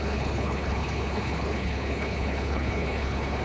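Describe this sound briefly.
The truck's 10.8-litre six-cylinder diesel engine runs steadily while it powers the Terex Hi-Ranger aerial boom as the boom raises. A steady high whine sits over the engine sound.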